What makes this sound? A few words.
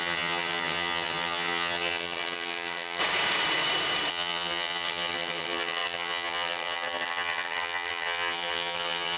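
crossing bells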